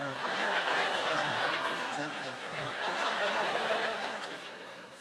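Theatre audience laughing at a comedian's punchline. The laughter swells soon after the start, rises again about three seconds in, then dies away near the end.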